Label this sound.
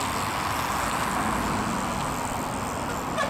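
outdoor ambience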